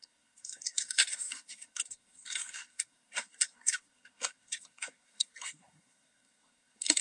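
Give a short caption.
Close-miked chewing of crunchy raw vegetables.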